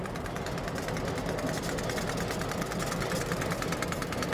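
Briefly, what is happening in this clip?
Two Great Lakes Central diesel-electric locomotives rolling slowly through a grade crossing, their diesel engines running with a steady, rapid throb.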